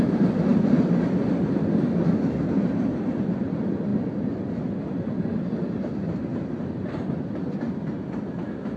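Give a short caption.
Freight cars of a mixed manifest train rolling past.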